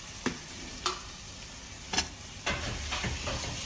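Raw chicken livers and pieces sizzling in hot fried onion and spices in a granite-coated pot, stirred with a wooden spoon that knocks and scrapes against the pot several times.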